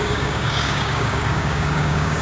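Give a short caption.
Motor vehicle engine running steadily.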